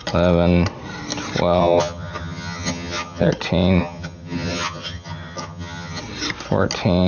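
A medium-grit stone on a Lansky guided knife-sharpening system rasping along a steel knife edge in a series of separate strokes, each under a second long.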